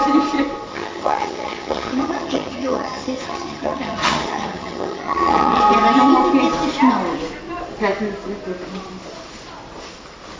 health care center, reception, Karoliniskes, Vilnius, Lithuania
healthcare center, poliklinika, Lietuva, Vilnius, Lithuania